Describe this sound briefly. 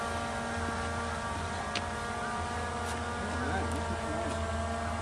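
Skydio 2 quadcopter drone's propellers humming in flight, a steady whine of several tones at an even level.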